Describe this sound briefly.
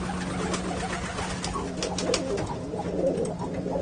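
Domestic pigeons cooing in repeated low warbling phrases, with a few sharp clicks among them.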